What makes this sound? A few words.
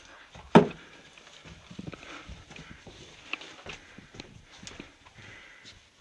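paintball marker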